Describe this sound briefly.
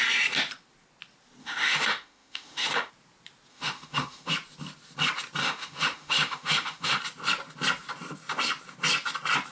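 A wooden stylus scraping the black coating off a scratch-art card in many quick, short strokes.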